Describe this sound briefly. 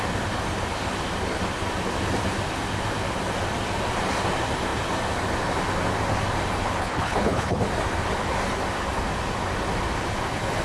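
Sleeper coach of an Indian Railways express train running at speed, heard from its open door: a steady rumble of the wheels on the track.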